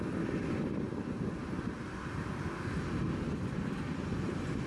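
Jet airliner engines running at low power on the ground, a steady rumble.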